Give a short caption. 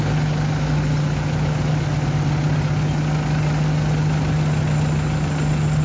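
Sakpattana KM-D 4.1 rice combine harvester cutting and threshing rice, its 225 hp turbocharged engine running steadily with a constant deep drone. A thin high whine sits above it.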